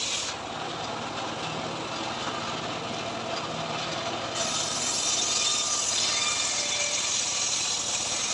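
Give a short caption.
Homemade cart-mounted circular table saw ripping a lamtoro (leucaena) log into boards.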